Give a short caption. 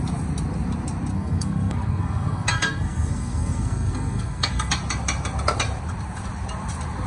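Metal spatula and ladle scraping and clinking against a large wok and a steel bowl, with scattered sharp clinks, over a steady low rumble.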